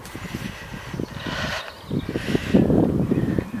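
Wind buffeting a handheld camera's microphone: an uneven low rumble, with a short rustling hiss about midway.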